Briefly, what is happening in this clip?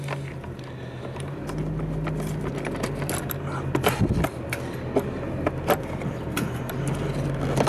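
Metal clicks and clinks of a wrench loosening a car battery's negative terminal clamp, and the clamp being worked off the battery post. A low hum comes and goes underneath.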